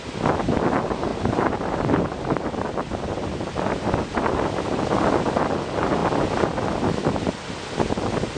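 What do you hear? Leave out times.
High, muddy river water pouring over a low dam and churning below it, a steady loud rush, with strong wind buffeting the microphone in gusts.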